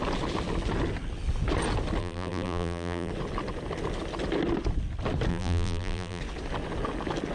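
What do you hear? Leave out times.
Mountain bike riding down a rough downhill trail: tyre noise over the ground and rattling of the bike, with wind on the microphone, surging and easing without a break.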